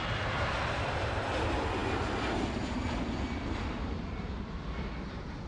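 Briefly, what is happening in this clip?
Twin-engine jet airliner taking off and climbing away.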